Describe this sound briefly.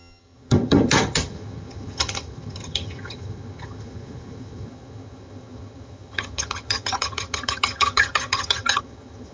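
Home cooking of an omelette on a gas stove: a steady low hum under rapid clicking and the patter of beaten egg poured into a frying pan.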